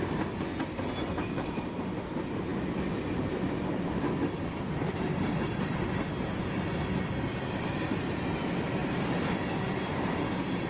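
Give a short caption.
CSX freight train of covered hopper cars rolling past close by: a steady rumble and clatter of steel wheels on rail.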